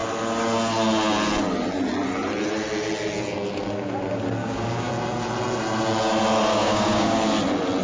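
Moto3 race motorcycles, 250 cc single-cylinder four-strokes, running past on the circuit. Their engine pitch falls and rises as they pass and change gear, loudest about three-quarters of the way through.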